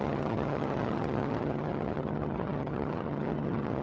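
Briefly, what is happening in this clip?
Factory Five Cobra race car's V8 engine running hard at speed, loud and steady on an onboard microphone buffeted by wind.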